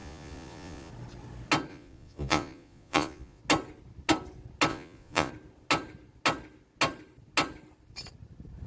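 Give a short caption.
Hammer blows on the steering knuckle of a Ford F-150's front suspension, struck to knock the upper ball joint loose.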